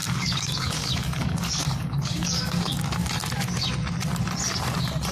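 Several rabbits chewing carrot pieces: a fast, irregular run of crisp crunching clicks, over a steady low hum.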